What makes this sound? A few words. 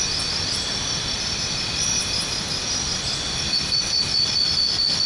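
insect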